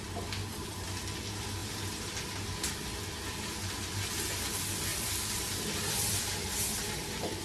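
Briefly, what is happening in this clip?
Vegetables sizzling in oil in a steel wok as they are stir-fried with a Chinese ladle, over a steady low hum. The sizzle swells a couple of times as the vegetables are tossed.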